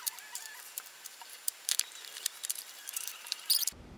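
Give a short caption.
Sped-up sound of a subwoofer being reassembled by hand: quick irregular clicks and knocks of screws, panels and tools, with a few short high squeaks.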